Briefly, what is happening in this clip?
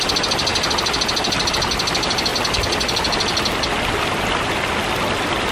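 Shallow stream babbling over a pebble bed.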